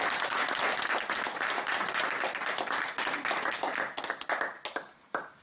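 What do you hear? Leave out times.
Small audience clapping by hand, dense and steady.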